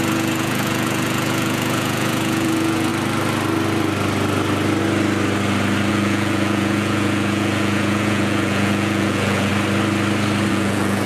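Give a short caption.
Briggs & Stratton single-cylinder lawnmower engine running steadily at constant speed, smooth and even. Its speed is set by newly fitted governor springs, with a new flywheel keyway and a reset ignition coil: the engine runs nice and sweet-sounding.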